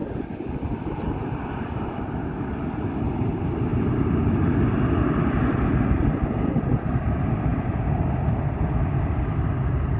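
Jet engine roar of a Boeing 737-800 rolling out on the runway after landing: a steady low rumble that grows louder about three and a half seconds in, then cuts off abruptly near the end.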